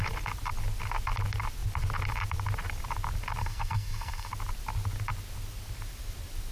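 Irregular light scratching and clicking, stopping about five seconds in: sea turtle hatchlings' flippers scrabbling against a collapsible plastic bucket. A steady low rumble runs underneath.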